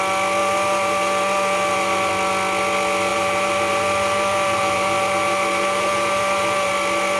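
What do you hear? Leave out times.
Spell countertop blender's motor running steadily, blending herbs and green chillies into a paste.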